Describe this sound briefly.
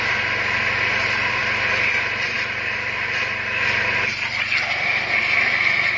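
Pressure washer jet hissing steadily against a rusty cast-iron Mopar 383 big-block engine block, flushing out rust and corrosion loosened by electrolysis, over a steady motor hum.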